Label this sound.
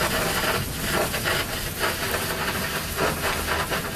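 fire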